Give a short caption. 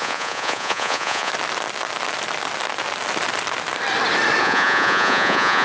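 Steady rain falling on a tarp and woodland.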